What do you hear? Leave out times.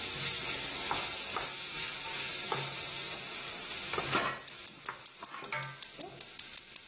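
Chopped vegetables sizzling in hot dark roux in a stainless steel pot while a wooden spoon stirs them.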